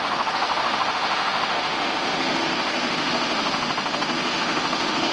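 Helicopter running close by on the ground: a loud, steady engine and rotor noise with a fast, even pulsing.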